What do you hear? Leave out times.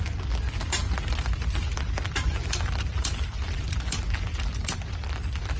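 Steady patter of rain on a tarp overhead.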